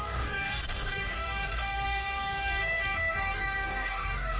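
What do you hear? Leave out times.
Several car horns held at once in busy street traffic.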